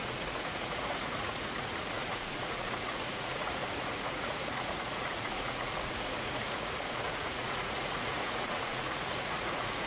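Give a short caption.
Steady added rain-sound recording: an even hiss of falling rain.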